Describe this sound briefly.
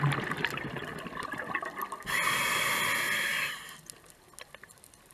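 Scuba diver breathing through a regulator underwater.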